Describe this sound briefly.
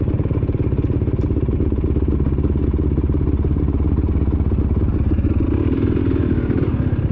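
KTM dirt bike engine running under the rider on rocky singletrack, the engine note swelling with bursts of throttle several times.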